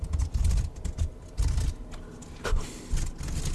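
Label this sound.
keyboard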